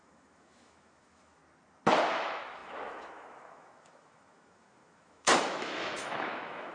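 Two rifle shots about three and a half seconds apart, each a sharp crack followed by a long echoing decay off the covered firing line.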